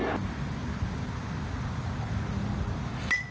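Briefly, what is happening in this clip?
A metal baseball bat hits a pitched ball.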